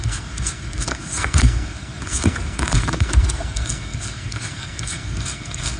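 Tarot cards being handled and set down one at a time: faint, irregular taps and flicks of card stock, the loudest about a second in.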